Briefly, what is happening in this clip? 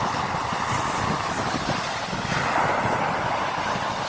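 Sea surf breaking and washing onto a sandy beach, with wind buffeting the microphone.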